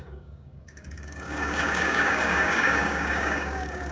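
Mountain bike drivetrain turned by hand: the chain running over the chainring and rear sprockets with a steady whirring, and the rear freewheel ratchet clicking rapidly as it starts, about a second in.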